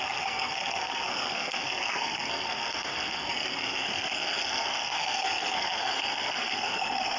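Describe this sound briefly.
Engine of a 2006 Dodge Ram 2500 pickup running as the truck drives off-road on a dirt track.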